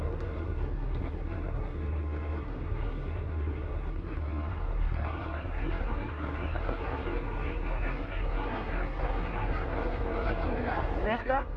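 Wind rumbling steadily over the microphone of a camera mounted on a moving road bike.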